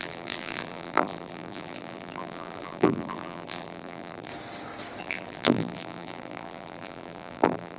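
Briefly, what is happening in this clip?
A glass bottle and a drinking glass handled on a bar counter: several separate knocks and clinks spread through, with liquid poured from the bottle into the glass.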